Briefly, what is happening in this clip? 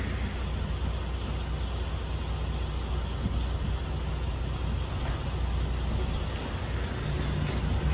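A truck engine idling with a steady low rumble, with a few sharp knocks of cardboard boxes being handled.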